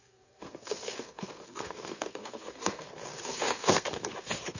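Cardboard-and-plastic toy blister pack being torn open by hand: irregular crackling, ripping and rustling of card and plastic, starting about half a second in.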